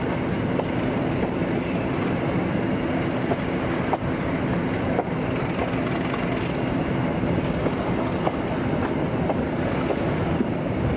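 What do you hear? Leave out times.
Diesel-hauled train running at a steady speed: a constant engine drone holding one pitch, with the wheels clicking over rail joints every so often.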